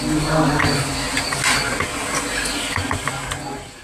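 Mango chunks being tipped from a ceramic plate into a plastic blender jar: a few sharp clicks and knocks, two in quick succession near the end.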